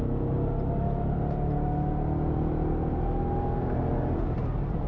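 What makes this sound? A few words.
car engine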